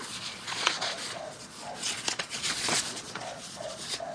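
Paper dyno sheets and clear plastic sheet protectors rustling and sliding against each other as pages are turned, in several short scrapes and crinkles.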